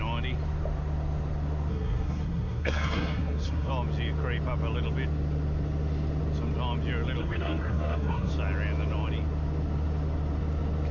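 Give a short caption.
Truck's Cummins diesel engine cruising steadily at highway speed, heard inside the cab as a loud, even low drone with road noise. Short stretches of a voice come and go over it.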